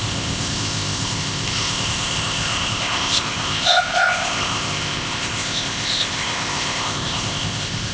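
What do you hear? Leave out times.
Kawasaki–CRRC Sifang C151A MRT train running through an elevated station without stopping, a steady low rumble.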